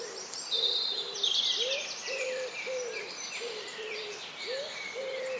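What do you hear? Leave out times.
Dawn chorus: many songbirds singing over one another.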